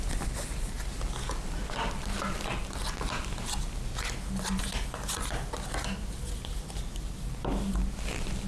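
A deck of playing cards being handled by hand: faint, irregular light clicks and snaps as the cards are shuffled and laid out.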